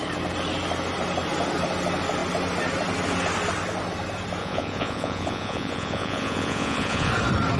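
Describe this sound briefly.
Diesel engines of tracked earthmoving machines running steadily, with a light rhythmic clatter of steel crawler tracks.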